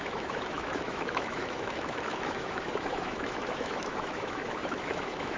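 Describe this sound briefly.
River water flowing steadily, an even, continuous rushing noise.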